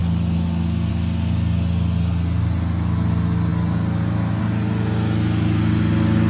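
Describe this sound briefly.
Lawn mower engine running steadily in the background at an unchanging pitch.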